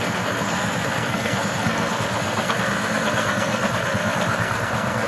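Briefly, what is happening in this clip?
Electric pencil sharpener running and grinding a wooden pencil.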